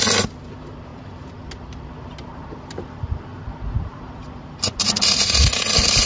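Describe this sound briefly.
Shielded metal arc (stick) welding with a Biltema 2.4 mm E7014 electrode: the arc crackles and hisses steadily in three runs.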